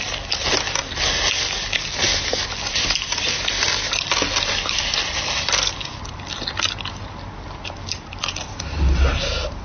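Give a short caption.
Hard-frozen ice cream bar on a stick being bitten and chewed close to the microphone: many sharp, crisp crunches with chewing between them.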